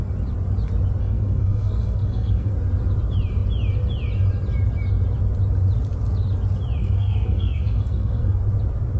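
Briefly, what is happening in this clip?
A steady low hum.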